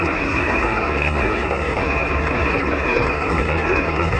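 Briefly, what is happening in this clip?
Steady wind rush over an action camera's microphone on a road bike moving at about 25 to 40 km/h, mixed with tyre noise on asphalt. A faint steady high whistle runs through it.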